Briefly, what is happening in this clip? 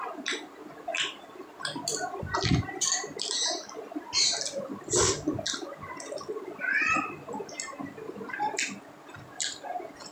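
Close-miked eating sounds: irregular soft wet clicks and smacks of a mouth chewing soft paratha and chana dal.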